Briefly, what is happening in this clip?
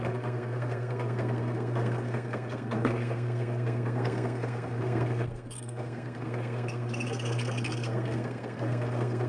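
Drill press with a 1/4-inch hollow mortising chisel attachment running with a steady hum. Intermittent knocks and scraping come as the chisel is plunged into an oak post to cut a mortise.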